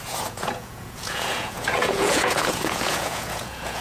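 Nylon fabric of a haversack rustling and rubbing as it is handled and opened by hand, with a few small clicks; the rustling grows louder for about a second in the middle.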